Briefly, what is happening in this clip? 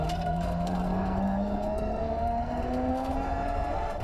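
BMW 325 Group A rally car's straight-six engine heard from inside the cabin at full stage pace. The pitch climbs and drops again and again as the car accelerates, shifts gear and lifts for corners.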